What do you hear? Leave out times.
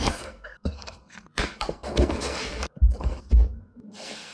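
Unboxing handling sounds in irregular bursts.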